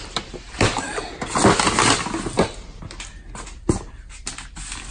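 Rummaging through a pile of cardboard boxes and plastic bags: a handful of sharp knocks and bumps, about a second apart, with rustling as items are shifted.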